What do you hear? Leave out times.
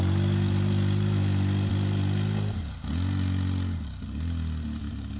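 Polaris RZR side-by-side's engine revving hard as it churns through a mud rut.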